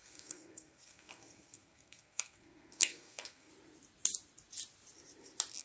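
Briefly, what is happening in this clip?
Foam adhesive dots (dimensionals) being peeled off their plastic backing sheet and pressed onto a stamped paper flower: a string of small, irregular crisp clicks and snaps of plastic and paper handling.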